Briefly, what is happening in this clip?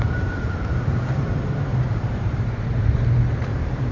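Car driving slowly on city streets: a steady low engine and road rumble, with a faint whine that rises and falls in pitch as the speed changes.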